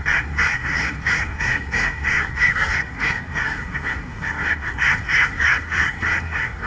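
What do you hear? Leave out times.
A flock of ducks quacking in rapid runs of calls, in three bouts with short lulls between them.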